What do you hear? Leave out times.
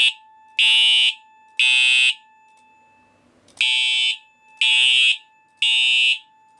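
Simplex TrueAlert horn and TrueAlert chime sounding together in sync on code 3, the temporal-three pattern.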